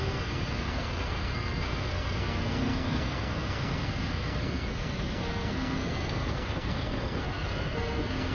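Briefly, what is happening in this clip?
Adventure motorcycle engine running steadily while riding a gravel dirt track, with heavy wind rush over the camera microphone and tyre noise on gravel.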